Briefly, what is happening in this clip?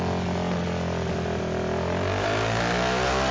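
Single-cylinder four-stroke Yamaha motorcycle engine being revved hard, the throttle blipped up and down over and over.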